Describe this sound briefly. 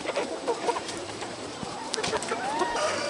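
A large flock of chickens clucking and calling, with many short calls overlapping and a few drawn-out ones.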